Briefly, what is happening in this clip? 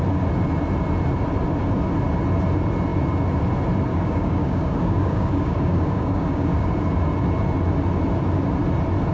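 Steady noise in an airliner's cockpit on descent toward landing: air rushing past the windscreen over the hum of the engines, with a thin high whine held throughout.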